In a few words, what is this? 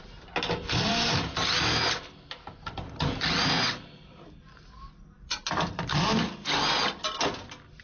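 impact driver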